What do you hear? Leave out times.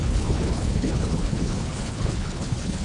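Thunderstorm: steady rain falling, with low rolling thunder. The rumbling fades for a while.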